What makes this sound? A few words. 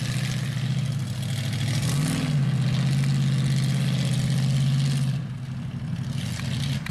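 truck engine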